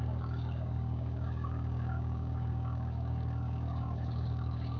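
Abra water taxi's inboard diesel engine running steadily under way, a loud, even low hum that does not change pitch, with scattered splashes of water along the hull.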